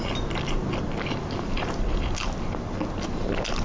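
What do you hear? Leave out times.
Close-miked chewing and biting of a thick, multi-patty Ramly burger.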